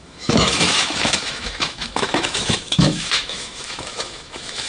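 Plastic packaging bag crinkling and rustling as a small bagged part is handled and lifted out of a foam-packed box, with a few light knocks, the clearest about half a second in and about three seconds in.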